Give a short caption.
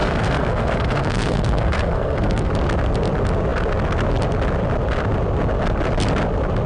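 Loud, steady wind rush over the microphone of a camera riding on a racing bicycle at speed, with frequent small knocks and rattles from the road.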